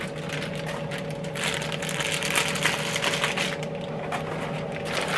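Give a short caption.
Crinkling of a bag of breading and a cardboard box being folded shut in three stretches, over the steady hum of a Paula Deen 10 qt air fryer running.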